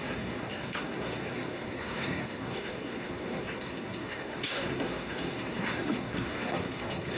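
Piglets moving about a concrete-floored pen: scattered light clicks of trotters and snuffling, with one short, sharp, loud sound a little past halfway through.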